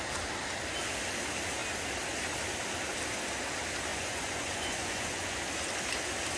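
A fast, stony river rushing steadily, with one faint click about six seconds in.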